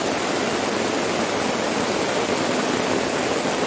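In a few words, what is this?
rain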